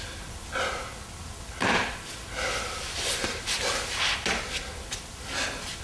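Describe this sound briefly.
A dancer's body, gloves and shoes, weighted with lead, knocking, scuffing and sliding on the floor as he crawls and rolls.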